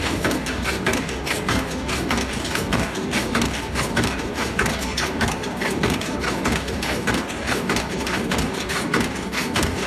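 Cold forging machine making cylindrical needle bearing rollers, running steadily: its cutter and forming strokes make a rapid, even clatter, several strokes a second, over a continuous low mechanical hum.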